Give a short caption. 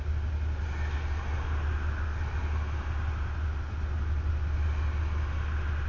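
Motorcycle engine idling steadily at a standstill, a low even hum.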